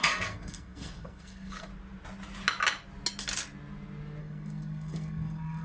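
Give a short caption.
Metal platter clattering and knocking as raw chicken pieces are tipped and scraped off it into a plastic mixing bowl: a few sharp clinks.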